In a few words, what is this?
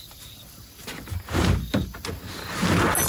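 knocking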